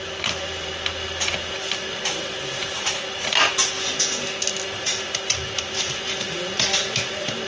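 Irregular small clicks and taps of a screwdriver working the bottom-case screws of an HP 15 laptop, the loudest about three seconds in, over a faint steady hum.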